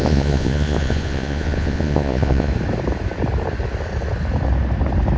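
Wind buffeting the microphone: a rough, uneven low rumble that flutters constantly.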